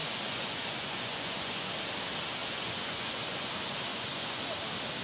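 Steady rushing of a fast, muddy flash-flood torrent pouring through a village between buildings.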